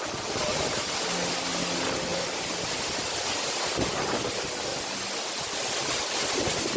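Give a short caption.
Steady rush of a waterfall, an even hiss of falling water.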